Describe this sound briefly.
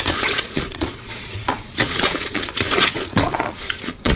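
Slime being squeezed, kneaded and torn apart by hand, making a dense run of quick wet crackles and pops.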